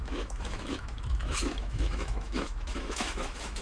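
Close-up crunching and chewing of ruffled potato chips: a run of short crisp crunches, the sharpest about one and a half seconds in.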